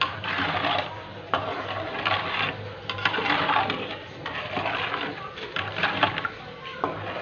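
Stainless steel ladle stirring coconut milk in a metal pan: a swish and scrape of the ladle against the pan about once a second, with sharp clinks of metal on metal.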